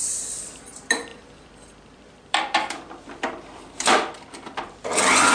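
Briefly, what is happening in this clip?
Electric stand mixer with a balloon whisk beating eggs and sugar in a steel bowl.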